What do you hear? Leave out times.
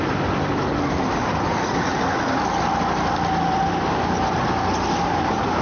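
Go-kart engine running at race pace, its pitch rising and falling again and again as it speeds up and slows for the corners.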